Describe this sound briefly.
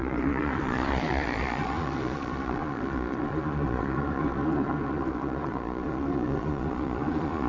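Steady rumble and hum of a small handlebar vehicle being ridden over rough, cracked pavement. Cars pass by several times, each swelling up and fading.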